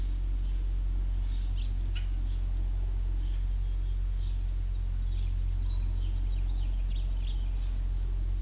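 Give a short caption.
Steady low rumble, like wind on the microphone, under small birds chirping and calling throughout.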